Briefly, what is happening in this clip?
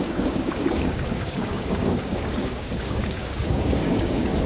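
Thunderstorm: steady heavy rain with rolling thunder, two long rumbles.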